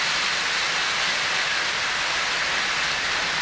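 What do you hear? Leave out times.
O-gauge model freight train rolling past on three-rail track.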